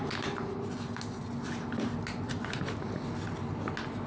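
Plastic pouch of powdered white clay being handled and opened by gloved hands: crinkling and rustling with scattered sharp clicks.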